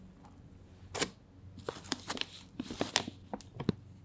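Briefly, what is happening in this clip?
A plastic piping bag crinkling and rustling as thick chocolate batter is scooped into it with a spatula. The crackles come in irregular bursts.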